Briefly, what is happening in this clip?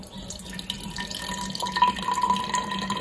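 A saucepan of water and coffee grounds heating on a gas burner with a faint hiss that grows as it nears the boil.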